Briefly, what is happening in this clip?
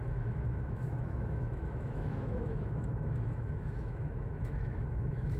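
Steady in-cabin road and engine noise of a 2013 Ford Police Interceptor sedan with its twin-turbo V6, cruising at an even speed: a low, constant rumble that neither rises nor falls.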